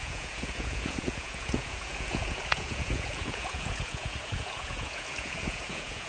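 Shallow rocky creek running steadily over stones and small cascades, with irregular low knocks and thumps from walking.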